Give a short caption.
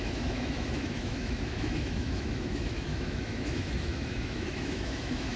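Locomotive air horn sounding for a grade crossing: three blasts of a multi-note chord.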